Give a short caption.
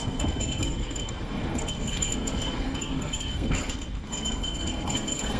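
Full-suspension mountain bike rattling down a rough dirt trail: tyres, chain and frame clattering over roots and rocks.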